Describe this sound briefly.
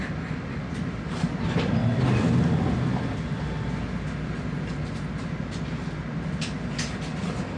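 Cabin noise inside a Mercedes-Benz Citaro O530G articulated bus: a steady low rumble of diesel engine and road, with a few short rattles and knocks from the bodywork.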